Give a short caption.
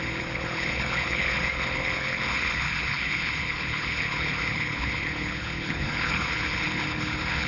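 Motorcycle cruising on a wet highway in heavy rain: a steady rush of wind and road spray on the bike-mounted camera's microphone over a low engine drone.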